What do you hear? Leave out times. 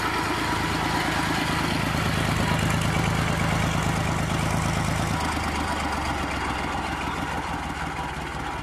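Piling machine's stationary engine running steadily.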